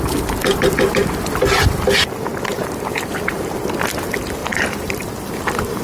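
A wooden spoon knocking quickly against a pan several times, then stirring a pot of thick simmering herb and noodle soup with soft wet scrapes and light taps.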